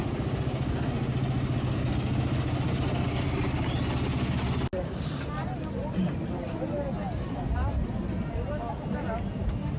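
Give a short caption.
Street-market ambience.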